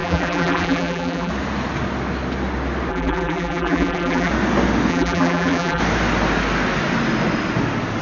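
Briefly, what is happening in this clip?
City street traffic.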